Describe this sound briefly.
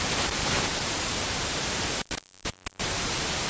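Loud, steady white-noise static hiss with no other sound in it, the kind an audio signal fault produces.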